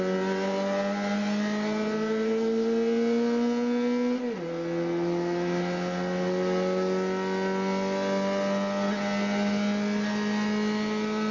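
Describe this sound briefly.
A race car's engine heard from inside the cockpit, pulling hard with its pitch climbing through the revs.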